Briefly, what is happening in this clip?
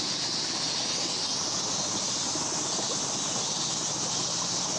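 Steady high-pitched insect chorus, an unbroken shrill hiss with no breaks, over faint outdoor background noise.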